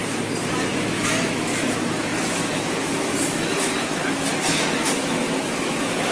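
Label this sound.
machine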